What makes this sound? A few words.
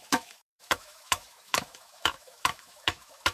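wood chopping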